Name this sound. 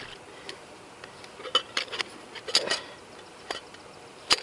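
cookware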